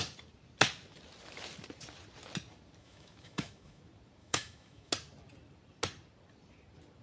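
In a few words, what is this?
wood striking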